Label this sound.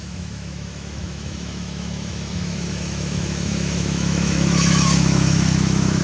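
vehicle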